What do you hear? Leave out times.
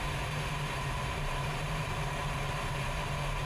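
Fighter jet in flight heard from inside the cockpit: steady engine and airflow noise, a constant low hum under an even hiss, unchanging throughout.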